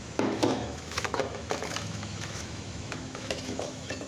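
Thin clear plastic lid crackling and clicking as it is handled and lifted off a steel bowl of rotis: a string of sharp clicks and knocks, loudest about half a second in.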